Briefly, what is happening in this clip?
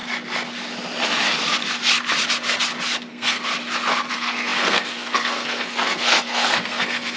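Paper towel rubbing and scrubbing inside the metal case of an old Diebold safe lock, in irregular uneven strokes, wiping out built-up dirt and grime.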